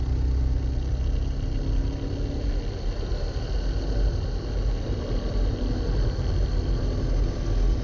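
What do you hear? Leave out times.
Racing kart engine heard from on board, running hard through a lap. Its pitch climbs on the straights and falls away into the corners, over and over.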